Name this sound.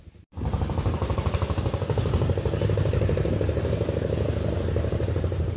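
engine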